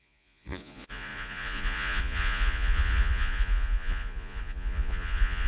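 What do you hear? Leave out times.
Mountain bike descending a gravel trail at speed: wind buffeting a helmet-mounted camera's microphone over the rumble of tyres on loose gravel, with a few small clicks.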